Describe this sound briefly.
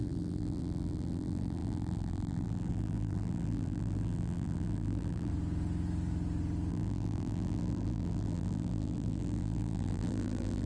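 LS V8 engine of a jet boat running under way while towing a tube.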